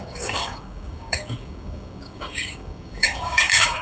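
Metal fork clicking and scraping against a ceramic plate as a piece of sponge cake is cut, with a few sharp taps and a louder burst of scraping near the end.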